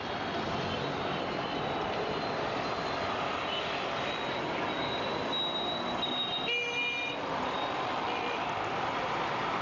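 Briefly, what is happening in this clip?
Dense city traffic of auto-rickshaws, scooters, motorcycles and cars, engines running and tyres on the road, with short horn toots sounding again and again.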